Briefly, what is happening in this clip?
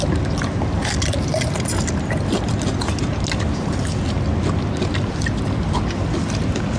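Chimpanzee chewing and biting raw zucchini up close: irregular crunchy bites and wet mouth sounds over a steady low background noise.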